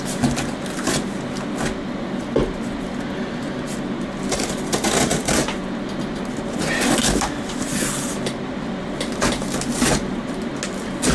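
Scissors cutting the packing tape on a cardboard box: scattered snips, scrapes and rustles of tape and cardboard, with a few longer swishes as the blades run along the seam.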